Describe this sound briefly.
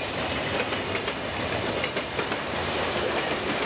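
Freight cars of a long train rolling past close by, with a steady rumble and the wheels clattering over the rails.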